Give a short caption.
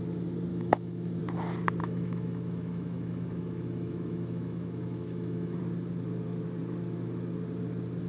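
Husky eating a whole raw chicken: scattered crunches and tearing of bones and feathers.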